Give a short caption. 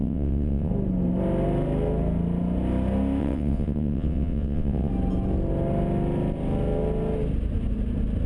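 2002 Mustang GT's 4.6-litre V8 running through long-tube headers, an off-road mid-pipe and a straight-piped catback, heard from inside the cabin.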